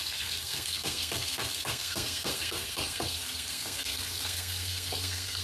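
Oil sizzling steadily in a wok as battered food fries. Starting about half a second in comes a run of about nine quick knocks, roughly four a second, from the counter, and there is one more knock near the end.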